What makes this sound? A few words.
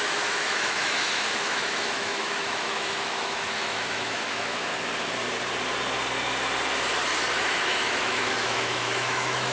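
bus engine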